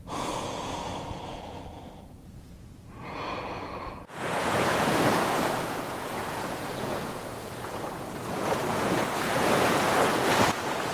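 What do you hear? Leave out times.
Three heavy, gasping breaths.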